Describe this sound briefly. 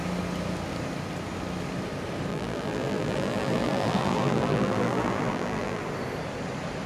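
Motor-vehicle traffic.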